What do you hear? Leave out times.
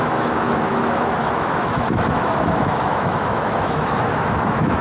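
Steady background rumble and hiss.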